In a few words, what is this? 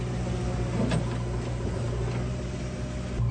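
backhoe engine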